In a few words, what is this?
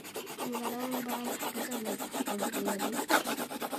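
colored pencil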